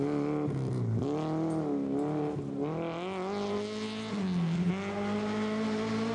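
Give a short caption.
Small hatchback rally cars' engines revving hard on a rally stage, the pitch climbing and dropping over and over with gear changes and throttle lifts, with tyre squeal at times.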